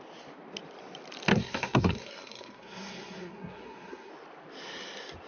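Drift boat on a river: a steady wash of water around the hull, with a quick cluster of sharp knocks about one and a half seconds in.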